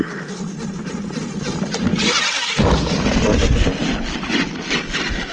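Radio-controlled monster truck driving over a dirt track: its motor and tyres on loose dirt, getting louder about two seconds in, with a low rumble joining about a second later.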